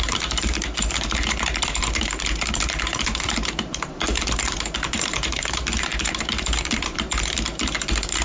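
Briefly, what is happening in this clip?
Fast, continuous typing on a HANSUNG TFG ART mechanical keyboard with Outemu "Snapspring" switches, tape-modded and with PBT Pudding keycaps: a dense run of key clicks with a few brief pauses.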